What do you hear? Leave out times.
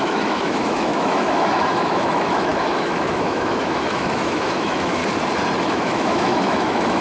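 Freight train cars rolling past at speed: a steady rumble and clatter of steel wheels on the rails, with a faint high steady ring over it.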